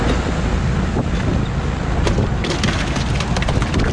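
A boat's motor running steadily with a low hum, mixed with wind noise on the microphone, and a scatter of light clicks and knocks in the second half.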